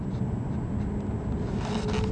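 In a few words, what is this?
engine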